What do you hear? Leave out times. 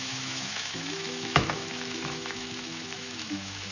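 Sliced bell peppers and onions sizzling in a hot stone-coated wok as they are stir-fried with a wooden spoon.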